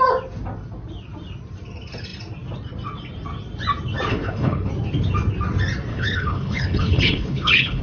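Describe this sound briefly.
Small finches in an aviary, Java sparrows among them, chirping with many short high calls.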